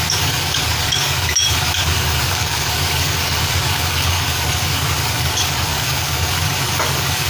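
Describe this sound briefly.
Lotus root and wood ear fungus frying quietly in a nonstick pan while a silicone spatula stirs them.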